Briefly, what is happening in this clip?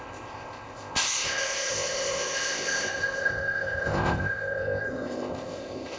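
Subway car doors closing at a station stop.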